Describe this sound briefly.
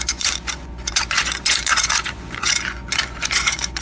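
Hard plastic parts of a Transformers Titans Return Six Shot action figure clicking and clattering as they are handled and shifted, in bursts of rapid small clicks with short pauses.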